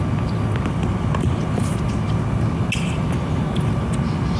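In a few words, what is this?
tennis ball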